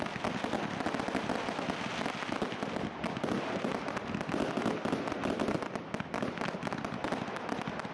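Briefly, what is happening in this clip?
Fireworks display firing: rapid, continuous bangs and crackling from shells and rising comets.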